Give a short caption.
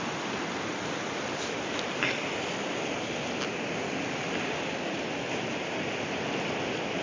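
Steady rushing of flowing water, even and unbroken.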